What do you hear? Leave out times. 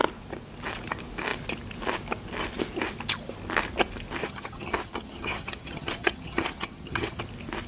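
Close-up crunching and chewing of a raw shredded vegetable salad of cabbage, carrot and pepper, many small crisp crunches one after another.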